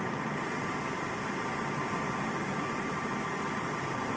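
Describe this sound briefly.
Hobart FTN rack conveyor dishwasher running: a steady rush of water spray and pump noise with a faint high whine running through it.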